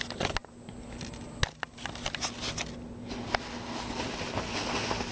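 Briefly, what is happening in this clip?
Bubble wrap and plastic wrapping crinkling and crackling as they are handled in a cardboard box.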